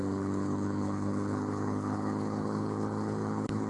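Portable fire pump engine running steadily at high revs.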